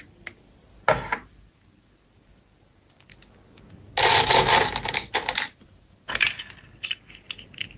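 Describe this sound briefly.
Small plastic dolls and clip-on dresses being handled over a metal muffin tin filled with plastic beads: scattered light clicks and rattles.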